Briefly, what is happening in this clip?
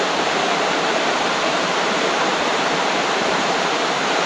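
Steady rush of flowing water from a stream or small cascade, an even hiss that does not change.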